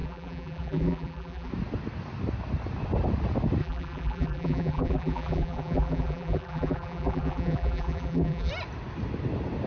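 Wind buffeting the microphone in uneven gusts, with a brief wavering high-pitched call about eight and a half seconds in.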